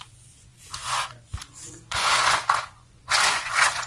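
Handling noise as a beaded necklace is worked in the hands: four or five short scratchy rustling and rubbing bursts, about a second apart.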